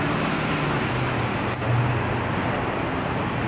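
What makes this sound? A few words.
bus engine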